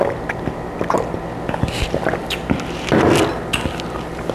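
Close-miked mouth sounds of eating and drinking: small wet clicks from sipping through a straw and chewing. About three seconds in there is one louder, brief thump.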